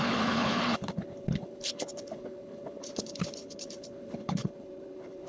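Scattered light clicks and knocks of hard 3D-printed plastic parts being handled, the sharpest about three seconds in, over a faint steady hum.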